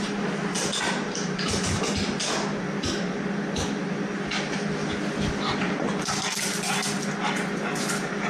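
A pug's faint small noises, with light clicks from its claws on the hard floor as it trots back across the tiles, the clicks bunching a couple of seconds before the end.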